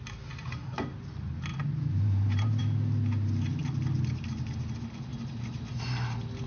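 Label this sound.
bolts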